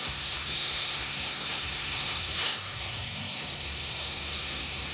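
Delta table saw running and cutting through a long strip of 1/2-inch pine plywood, a steady hiss of the blade in the wood with the saw's motor hum underneath. A brief louder burst about two and a half seconds in.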